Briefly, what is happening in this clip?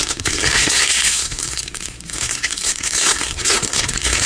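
Foil trading-card pack wrappers crinkling and tearing as packs of 2018 Optic baseball cards are opened by hand, mixed with cards rustling and sliding as they are sorted.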